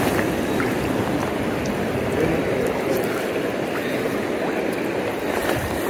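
Shallow mountain stream running over rocks: a steady, even rush of water, with a few faint clicks of handling.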